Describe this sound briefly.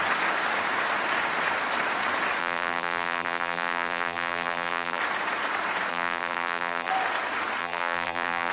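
Opera audience applauding steadily.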